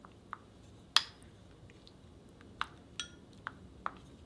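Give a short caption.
Close-up eating sounds from a bowl of soft-tofu ramen soup and rice.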